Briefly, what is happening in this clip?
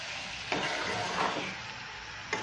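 A wooden spatula stirring raw chicken pieces through a thick masala in a metal pan: soft squelching and scraping, with a few sharper scrapes against the pan.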